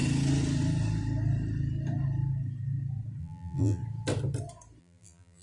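Bench sounds during soldering work on an induction cooktop circuit board. A steady low hum runs under a soft hiss early on, and the hum stops about four and a half seconds in. Several sharp clicks and taps come near the end.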